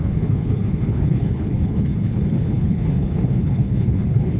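Steady rumble of cabin noise inside an Emirates Boeing 777 airliner around landing.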